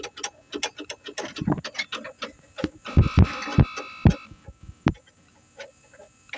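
Metallic clicking and ticking from a bicycle being handled, with a few heavier clanks and a brief metallic ring about three seconds in.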